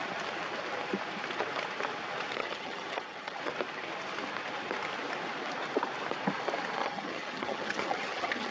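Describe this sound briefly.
Rain falling on forest leaves: a steady hiss with many scattered, sharp drops landing close by.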